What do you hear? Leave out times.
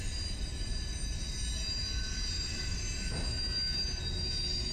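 Freight train rolling past, its steel wheels squealing against the rails in several high-pitched tones that waver and overlap over a low rumble.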